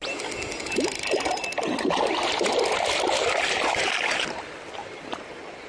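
A dog wading and splashing through shallow river water, the water sloshing around its legs. The splashing eases off about four and a half seconds in, leaving a quieter trickle.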